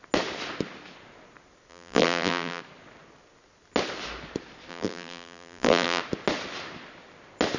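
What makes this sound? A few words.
fireworks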